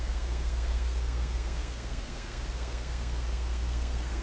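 Steady hiss with a strong low electrical hum: the background noise of an open microphone recording a computer screencast.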